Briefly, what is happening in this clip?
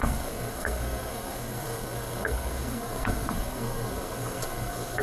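Small clicks and handling noises of hands working capacitor wire leads and a solder spool at a workbench.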